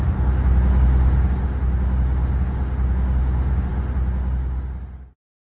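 Steady low drone of the boat's Volvo Penta IPS diesel engines running, with a hiss of wind and water, heard at the helm; it fades out about four and a half seconds in.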